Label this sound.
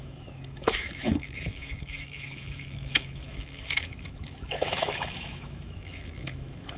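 water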